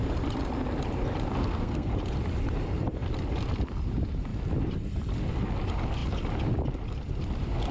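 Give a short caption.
Wind buffeting an action camera's microphone during a fast mountain-bike descent, with the bike rattling and knocking over a rough, rocky trail.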